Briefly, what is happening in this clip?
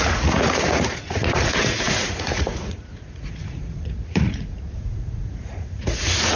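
Plastic produce bags crinkling and rustling as produce is handled, in uneven bursts, with a few soft knocks of items set down on the countertop.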